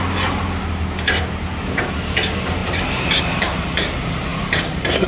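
Metal spoon and fork clinking and scraping against a plate while eating, a string of irregular light clicks.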